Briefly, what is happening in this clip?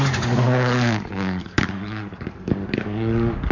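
Rally car engine running hard on a gravel stage.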